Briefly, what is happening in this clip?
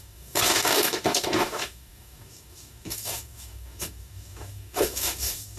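Packaged goods and plastic wrappers rustling and knocking as they are packed into a cardboard box.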